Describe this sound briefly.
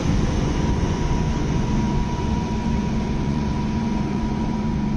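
Steady rushing wind and low rumble.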